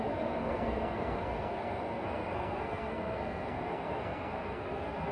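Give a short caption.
Alstom Metropolis metro train heard from inside the carriage while running between stations in a tunnel.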